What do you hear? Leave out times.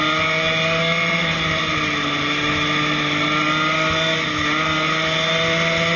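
Snowmobile engine running under throttle, its pitch rising and dipping with the turns.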